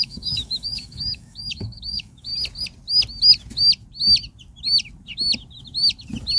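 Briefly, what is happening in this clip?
Silkie chicks peeping steadily.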